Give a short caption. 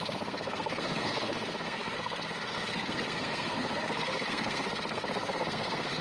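Mil Mi-17 military helicopter's twin turboshaft engines running on the ground with the main and tail rotors turning: a steady, loud rotor and engine noise with a thin high turbine whine on top.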